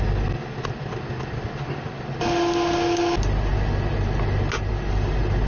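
A steady low hum, with a single horn-like tone lasting about a second a little past halfway and a sharp click near the end.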